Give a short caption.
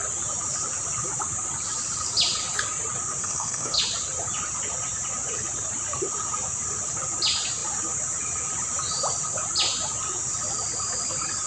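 Forest insects, crickets or cicadas, keeping up a steady high-pitched drone.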